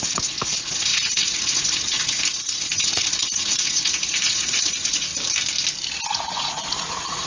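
Chrome sink faucet running a steady stream of hot water. About two-thirds through, the stream starts landing in a mug held beneath it, adding a filling tone that rises slightly as the mug fills.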